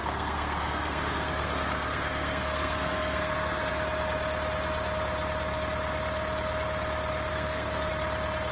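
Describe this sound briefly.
David Brown 990's four-cylinder diesel engine idling steadily.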